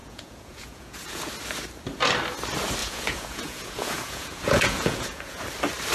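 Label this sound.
fabric rustling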